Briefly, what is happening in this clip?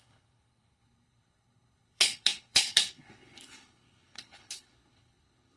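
A click-type torque wrench clicking as cylinder head bolts are pulled down to 110 lb-ft: a series of sharp metallic clicks, some in close pairs, with short gaps between.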